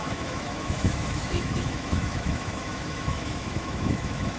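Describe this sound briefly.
Outdoor background noise with indistinct voices and a faint steady tone.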